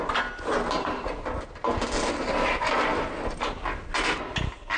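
Steel equalizer cable of a two-post car lift being fed up through the steel column and over the sheave, with irregular scraping, rubbing and knocks of cable and hands against the column.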